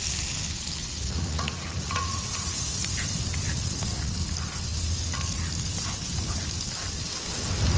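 Grouper fillets sizzling in hot oil in a cast-iron skillet, with a few light clicks and scrapes as a spoon moves the fish in the pan.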